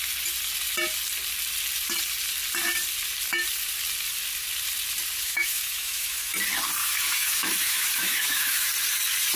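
Onion and tomato frying in oil in a pan, a steady sizzle, broken by sharp clinks of a metal spatula against a steel plate and the pan as curry leaves are scraped in and stirred. The sizzle gets louder about six and a half seconds in.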